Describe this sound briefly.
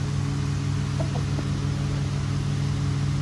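A steady low machine hum with several fixed low tones.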